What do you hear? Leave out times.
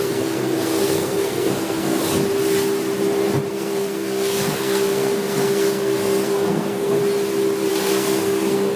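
Motorboat engine running steadily under way, a constant hum, with water rushing and splashing along the hull in surges.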